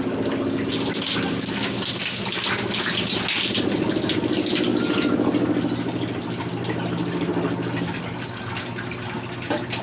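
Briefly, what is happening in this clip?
Water poured from a plastic dipper over a bather, splashing down in repeated bursts with dripping in between.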